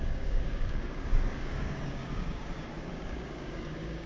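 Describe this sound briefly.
Ineos Grenadier 4x4 driving slowly over rough, muddy ground, its engine running with a steady low rumble, and wind buffeting the microphone in uneven gusts.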